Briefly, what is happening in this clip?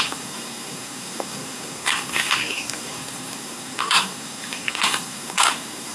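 A small 2x2 plastic Rubik's cube being twisted by hand.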